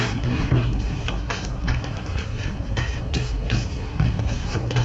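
Tarot cards being spread and dealt onto a cloth-covered table: faint, scattered ticks and soft slaps of cards.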